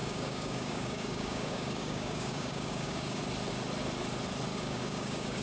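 Small engine running steadily at constant speed. A short rush of noise comes at the very start.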